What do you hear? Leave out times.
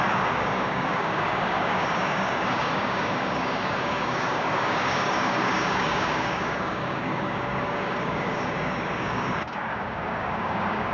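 Fairchild Republic A-10 Thunderbolt II's twin General Electric TF34 turbofan engines running on the ground: a steady jet roar with a high, even whine.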